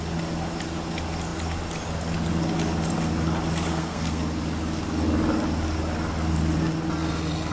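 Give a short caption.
An engine idling steadily with a low, even hum, and faint indistinct voices over it.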